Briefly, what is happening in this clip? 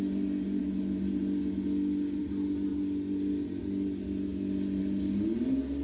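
Chevrolet C8 Corvette Stingray's 6.2-litre LT2 V8 idling steadily.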